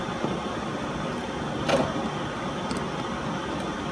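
Steady low hiss with one sharp click about two seconds in, from a jumper wire's pin being pushed into a breadboard hole. No continuity beep sounds from the multimeter, so the two rows being probed are not connected.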